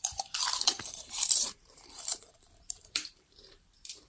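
A boy biting and chewing crisps close to the microphone: dense loud crunching for the first two seconds, then fainter, scattered crunches.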